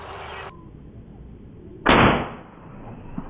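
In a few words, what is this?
air rifle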